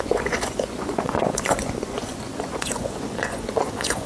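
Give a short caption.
Close-up chewing of soft, cream-layered rainbow crepe cake.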